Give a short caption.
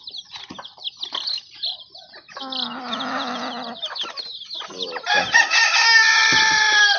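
A box of White Leghorn chicks peeping continuously.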